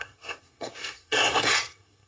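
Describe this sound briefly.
Metal tool parts being handled on a workbench.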